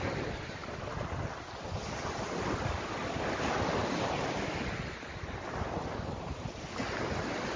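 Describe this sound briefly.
Small sea waves breaking and washing up a sandy beach, swelling and easing in about three surges, with wind buffeting the microphone.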